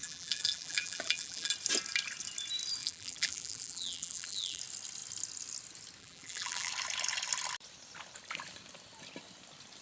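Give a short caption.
Water splashing and trickling.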